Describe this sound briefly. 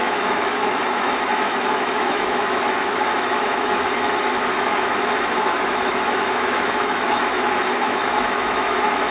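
Desktop A3/A4 paper folding machine running steadily with its cross-fold unit, a continuous mechanical whir of motor and rollers.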